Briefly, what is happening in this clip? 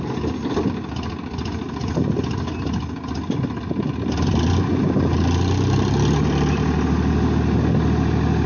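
Diesel engine of a Massey Ferguson tractor carrying a Satnam 650 mini combine harvester, running at low speed with a regular clatter.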